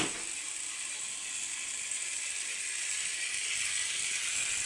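Model railway train running on its track: a steady whirring rattle of the small motor and wheels on the rails, with one sharp click just after the start.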